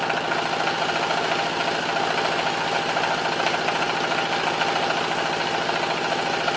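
A steady, faint motor-like hum with a hiss of background noise, unchanging throughout.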